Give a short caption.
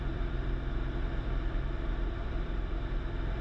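Light aircraft's engine and propeller droning steadily, heard from inside the cabin in level cruise, with no change in pitch.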